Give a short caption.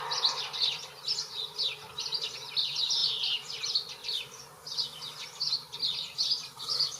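A flock of small songbirds chirping and twittering continuously, many short, quick, high calls overlapping with no pause.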